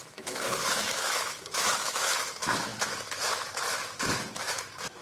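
Whole dry red chillies being dry-roasted in a clay pot and turned with a flat spatula: a dry, papery rustling and scraping with each stroke, with crackling from the crisp chillies.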